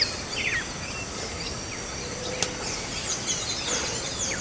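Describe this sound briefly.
Forest ambience with birds calling.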